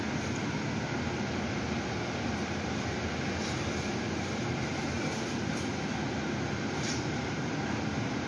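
Cabin noise inside a moving CAIO E-Millennium battery-electric city bus: a steady low rolling rumble from the road and tyres, with the air-conditioning on and no engine sound, and a few faint clicks of rattling in the middle.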